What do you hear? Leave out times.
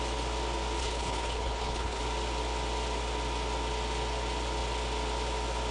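Window air conditioner running with a steady, unchanging hum: a low drone with two faint steady tones over it.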